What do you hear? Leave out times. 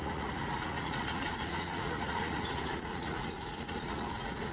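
Heavy construction machinery running steadily: diesel engines, with high-pitched metallic squeals that come and go, typical of crawler tracks.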